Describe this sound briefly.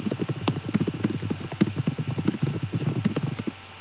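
Typing on a computer keyboard.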